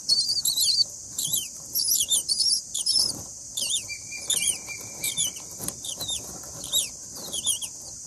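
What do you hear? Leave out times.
Common myna nestlings begging.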